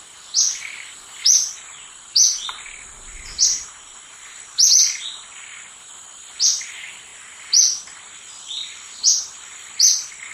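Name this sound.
bird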